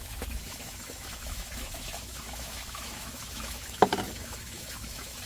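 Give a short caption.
Water running from a pipe into a plastic basin in a steady trickle, with a few sharp knocks and clinks as a cooking pot is washed by hand.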